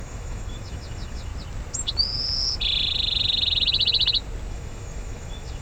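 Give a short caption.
A small songbird singing: a few quick high notes, a rising whistle.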